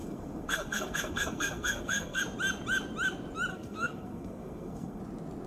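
Western gray squirrel giving its alarm call: a rapid, staccato series of about a dozen short calls at roughly four a second. The calls start about half a second in, slow slightly, and stop around three and a half seconds in.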